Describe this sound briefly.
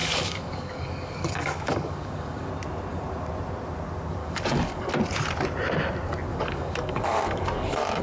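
Scattered small knocks, clicks and brief rustles of people moving about inside a parked car, over a low steady hum.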